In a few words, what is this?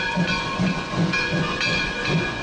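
steam whistle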